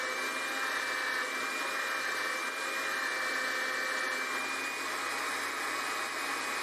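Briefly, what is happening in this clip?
Clatronic FW 2684 electric meat grinder's motor and plastic reduction gears running with a steady whine while the drive shaft is held back by hand. This is a load test of the freshly greased gearbox, and the hum grows louder under the load.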